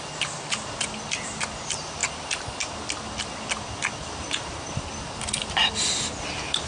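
Close-up eating sounds of someone picking grilled fish off the bone with his mouth: irregular sharp smacking clicks, about three a second.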